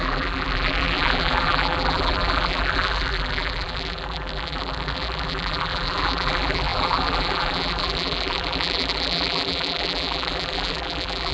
sound of the waves, The sound of rain, Traffic Sound
Changbin Township, 花東海岸公路13號, 8 September 2014, ~14:00